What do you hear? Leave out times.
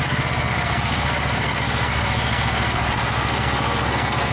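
Briggs & Stratton 13.5 XR small petrol engine of a mini excavator running steadily.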